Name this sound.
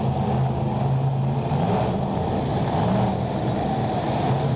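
monster truck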